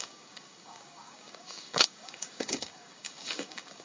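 Clear plastic sleeves on paperback manga volumes crinkling and clicking as the books are handled and swapped, in short scattered bursts with the sharpest about two seconds in.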